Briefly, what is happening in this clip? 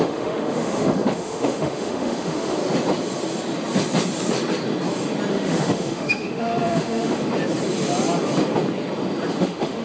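Train carriage rolling along the track, heard from inside an open-air car: a steady rumble and rattle with wheels clacking over rail joints.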